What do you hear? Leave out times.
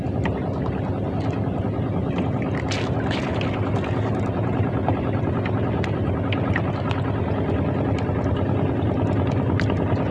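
Small fishing boat's motor running steadily with an even hum that grows a little louder over the stretch, with a few faint clicks and knocks from line handling in the boat.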